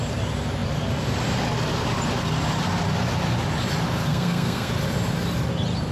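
A vehicle engine running with a steady low hum under even outdoor noise, swelling a little midway.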